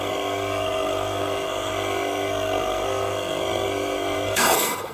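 Werther Sil-Air 15D silent airbrush compressor's refrigerator-type pump running with a steady hum as the tank nears 90 psi. About four and a half seconds in, the pump cuts out and the pressure-release valve vents a short burst of air, a bit of a bang, through a homemade bottle silencer packed with cotton wool. The burst dies away within a second.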